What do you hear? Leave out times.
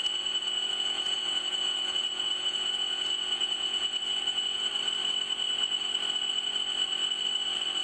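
Two-head laser cloth-cutting machine with automatic feed running as it cuts fabric: a steady high-pitched whine over a lower hum.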